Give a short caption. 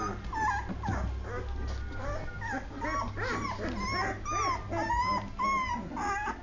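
A litter of two-and-a-half-week-old Dogue de Bordeaux puppies whimpering and squealing.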